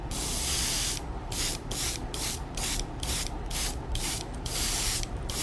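Airbrush spraying white opaque primer, hissing in pulses as the trigger is worked: a burst of about a second, then a quick run of short bursts about three a second, then a longer burst near the end.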